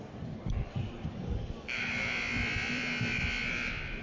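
Arena scoreboard buzzer sounding a steady, harsh buzz for about two seconds, starting about two seconds in, as the game clock runs down to zero.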